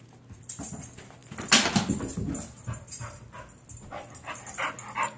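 A dog whimpering excitedly around an iFetch Too automatic ball launcher, with a sudden loud burst about one and a half seconds in as the launcher shoots out a tennis ball.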